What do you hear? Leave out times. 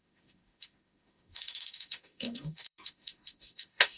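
Knife blade cutting into a green lemon's peel on a wooden board.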